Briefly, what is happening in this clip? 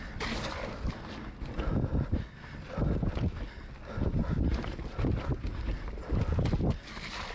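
Wind buffeting the microphone of a chest-mounted action camera in irregular low gusts while a full-suspension mountain bike rolls down a dirt forest trail, its tyres running on the ground and the bike giving a few sharp knocks and rattles over the rough surface.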